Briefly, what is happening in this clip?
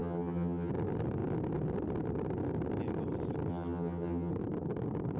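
Falcon 9 first stage's nine Merlin engines in powered flight about a minute after liftoff.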